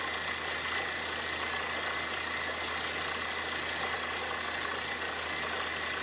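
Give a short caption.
Truck-mounted borewell drilling rig and its air compressor running steadily while drilling, a loud even machine noise with a constant high whine.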